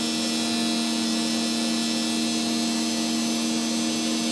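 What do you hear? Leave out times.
Vacuum cleaner motor running steadily through a Flowbee hair-cutting attachment, a constant whooshing hum with a couple of held tones.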